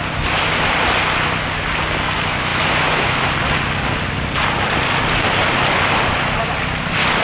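Small sea waves washing in the shallows, the noise swelling and easing every few seconds, with wind buffeting the microphone.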